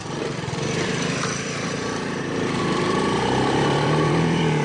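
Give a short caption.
Honda Big Red three-wheeler's single-cylinder four-stroke engine running under way, heard from the rider's seat.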